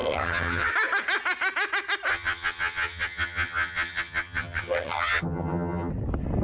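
A person laughing in a long, rapid run of pulses lasting about five seconds, which stops abruptly. It is followed by a steady rushing noise, like wind on the microphone.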